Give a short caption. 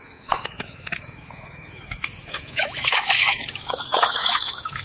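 Stream water splashing and trickling as skewered fish are swished and rinsed by hand in a shallow stream.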